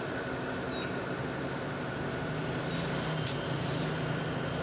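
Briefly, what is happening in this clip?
Diesel locomotive approaching slowly along a station track.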